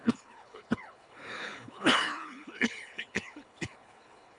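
A man coughing into his hand in short sudden bouts, the loudest about two seconds in.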